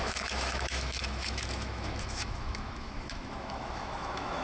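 Sharp clicks and small knocks of something small and hard being handled, a quick run of them in the first second and a half and another around three seconds in, over a low steady hum.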